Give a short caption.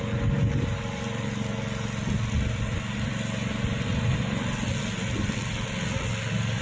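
Loncin 9 hp petrol engine of a tracked remote-control lawn mower running steadily under load as it cuts through tall dry grass.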